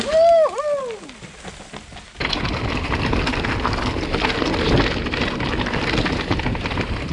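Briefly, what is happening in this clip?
A brief two-note pitched call.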